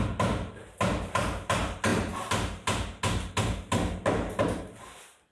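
Hammering: rapid, evenly spaced blows, about four a second, that stop about four and a half seconds in.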